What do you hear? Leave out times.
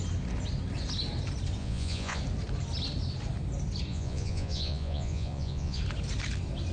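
Small birds chirping in short, repeated high notes over a steady low background rumble.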